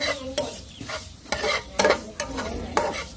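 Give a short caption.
Spatula scraping and tapping in a nonstick wok as a spice paste with chilli is stir-fried.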